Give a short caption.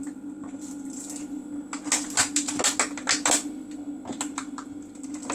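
Kitchen handling sounds over a steady low hum.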